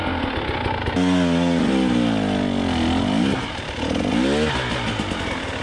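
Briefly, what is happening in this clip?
KTM 300 EXC TPI two-stroke enduro motorcycle engine being ridden hard on a rough trail.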